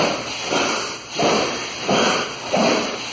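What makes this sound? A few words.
sword swing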